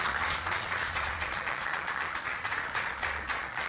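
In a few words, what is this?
applause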